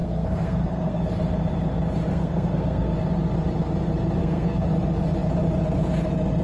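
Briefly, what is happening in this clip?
Fendt 512 tractor's diesel engine idling steadily, a low hum with a steady higher tone over it.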